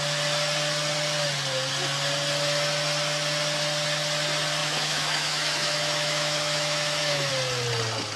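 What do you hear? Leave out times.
Vacuum cleaner switched on with a sudden start, its motor running steadily with a loud rushing of air.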